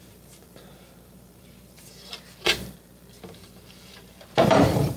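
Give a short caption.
A wooden art panel set down on a tabletop with a couple of short knocks.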